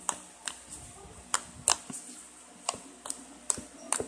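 Fingers pressing and poking thick, dough-like blue slime, giving about a dozen sharp clicking pops at irregular intervals of roughly half a second.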